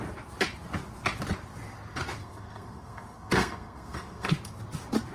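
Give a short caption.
Irregular sharp knocks and clicks of camping gear being handled while pitching a tent, about a dozen in all.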